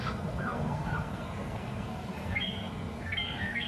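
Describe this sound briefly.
Birds calling in spring woods: several series of repeated call notes.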